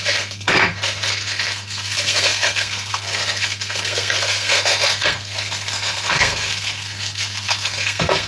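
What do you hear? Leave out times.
Foil wrapper crinkling and rustling as a bar of chocolate is unwrapped and broken up by hand, with a handful of sharp snaps scattered through, over a steady low hum.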